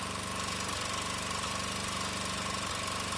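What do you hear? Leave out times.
Robin 6-horsepower single-cylinder engine on a walk-behind tiller running steadily at a fixed speed.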